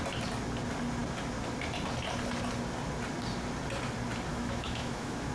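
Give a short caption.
Computer keyboard typing: short runs of keystrokes with pauses between, over a steady low hum.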